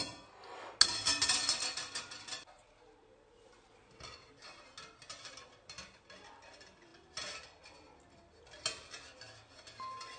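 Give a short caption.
Metal oven wire rack clinking and rattling against a ceramic bowl as a whole chicken is tied to it by the legs.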